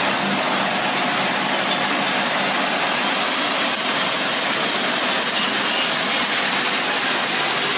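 Dry dog-food kibble pouring off a vibrating perforated steel screen into a steel hopper: a steady, loud hiss and rattle of pellets on metal over a constant machine hum.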